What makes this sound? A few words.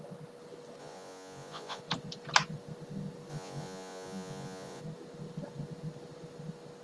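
computer keyboard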